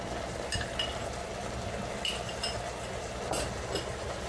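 A spoon stirring sauce in a nonstick pan, making a few light clinks and one sharper knock about three and a half seconds in. A faint steady simmer runs underneath.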